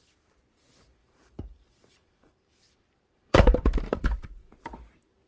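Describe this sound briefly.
Axe splitting a piece of firewood on a chopping block.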